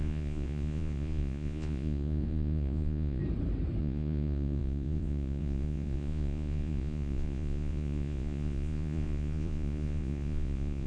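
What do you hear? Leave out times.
Airliner cabin noise: a steady low rumble of engines and airflow heard from inside the cabin.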